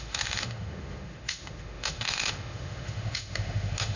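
Ratcheting clicks from a DeWalt DCD999 cordless drill's keyless chuck and front collar being turned by hand. Single clicks alternate with short quick runs of clicks, about three runs in all.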